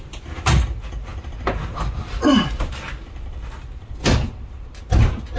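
Sharp metal clacks and knocks of a 200 amp cartridge fuse being forced into stiff fuse clips in an electrical disconnect. The loudest knock comes about half a second in and two more near the end.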